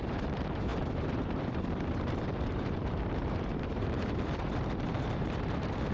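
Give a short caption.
Steady wind rush over the microphone of a Yamaha Ténéré 700 motorcycle riding at road speed, with the bike's running noise beneath it.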